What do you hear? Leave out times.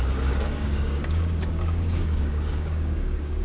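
Nissan Patrol Y60's engine working as the 4x4 crawls an off-road trail, its revs shifting up and down.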